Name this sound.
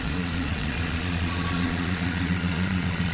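car engine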